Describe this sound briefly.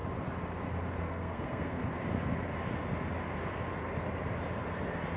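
Jet airliner engines running steadily as a twin-engine widebody moves along the runway, a continuous noise with a low hum underneath.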